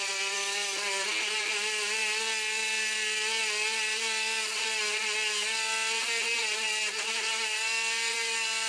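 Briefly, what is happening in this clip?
Small handheld rotary tool running with a steady high whine.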